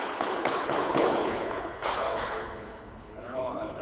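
A small group clapping: quick, irregular claps echoing in a gymnasium, fading out about two and a half seconds in, with indistinct voices underneath.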